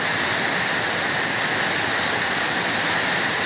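Heavy rain pouring down steadily, a dense even hiss of drops splashing on a wet tiled floor.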